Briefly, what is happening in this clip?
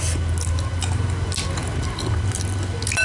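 A metal spoon clinks against a ceramic bowl several times.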